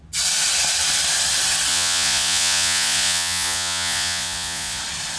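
Water poured into hot caramelising sugar and ghee in a pot, bursting into a loud hiss of steam that starts suddenly and eases slowly after about three seconds.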